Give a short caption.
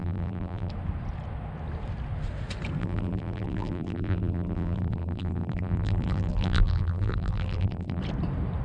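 Wind rumbling on the microphone, with small splashes and sloshing of shallow water as a hand releases a largemouth bass and it swims off.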